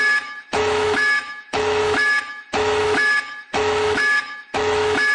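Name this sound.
alarm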